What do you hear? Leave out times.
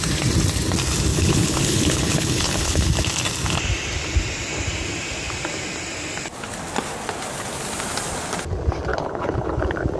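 Fish fillets and a tuna steak sizzling as they fry in a wide pan, with scattered clicks and scrapes from a spatula against the pan.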